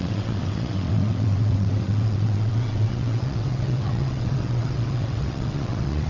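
Boeing 737-800's CFM56-7B turbofan engines heard from the ground as the airliner passes overhead: a steady low rumbling drone with a hiss above it, growing a little louder about a second in.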